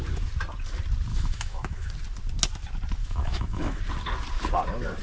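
Amphibious ATV engine running at idle, a steady low hum with scattered light clicks and knocks over it.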